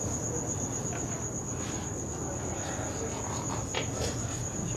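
Crickets trilling steadily in a continuous high-pitched pulse, over a low background hum.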